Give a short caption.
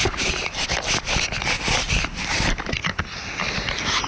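Handling noise on the camera's microphone.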